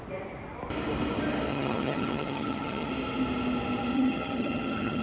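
Daegu Metro Line 2 train pulling into an underground station. A rumble of wheels and a motor whine come in about half a second in, and the whine falls steadily in pitch as the train slows.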